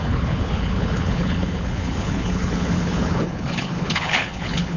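Hyundai wheeled excavator's diesel engine running steadily under load as it works, with a crackling rush of dirt spilling from its bucket into a trailer about four seconds in.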